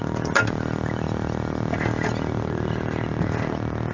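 A single sharp metallic click about half a second in, followed by a few faint light clicks, from a dial caliper being handled at a metal tool chest drawer.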